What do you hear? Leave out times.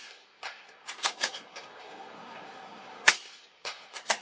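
.22 LR rifle shots.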